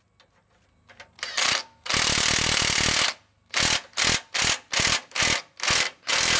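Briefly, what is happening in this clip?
Ryobi cordless impact driver with a socket running bolts through the push-bar bracket into the truck's frame. It hammers in one long run.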